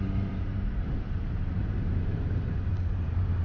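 Yamaha R1 (RN12) inline-four engine running while the bike is ridden on the road, with steady wind noise on the microphone. The bike is shifted up from second to third gear.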